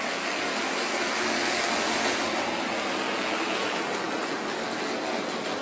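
Bandolero race car engines heard from a distance as a steady wash of noise with a faint hum, no single car standing out.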